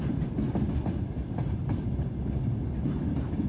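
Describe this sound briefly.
Freight train's loaded container flat wagons rolling past: a steady rumble of wheels on rail, with frequent short clicks from the wheels over the track.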